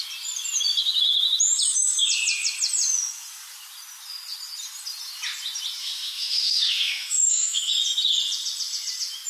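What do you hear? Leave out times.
Songbird singing in phrases of fast trills and quick repeated chirps.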